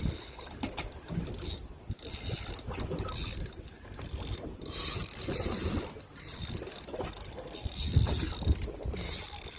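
Spinning reel being cranked, its gears and handle clicking as a hooked fish is reeled in, over a low, uneven rumble.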